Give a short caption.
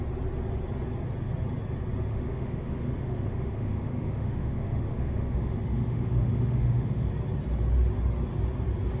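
Thyssen passenger elevator car travelling up its shaft: a steady low rumble with a faint hum.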